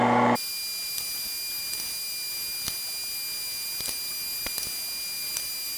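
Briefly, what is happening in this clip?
Drill press motor running steadily while a thin bit drills small holes in a strip of wood.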